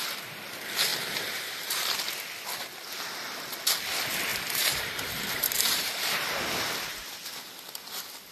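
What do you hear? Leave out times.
Sea waves washing on the shore, swelling and falling back, with wind on the microphone and a few sharp clicks.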